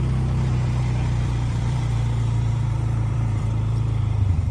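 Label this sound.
ATV engine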